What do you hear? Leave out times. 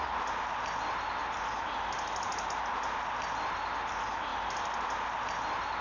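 Outdoor ambience: a steady hiss.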